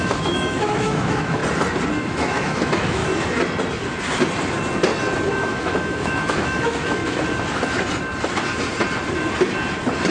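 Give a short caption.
Freight train's covered hopper cars rolling past close by, steel wheels clicking steadily over rail joints under a continuous rumble, with a thin steady high-pitched tone running underneath.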